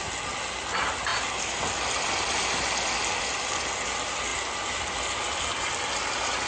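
Oil and butter sizzling steadily in a large pan as a whole braised lamb leg fries to brown its underside, with two light knocks about a second in.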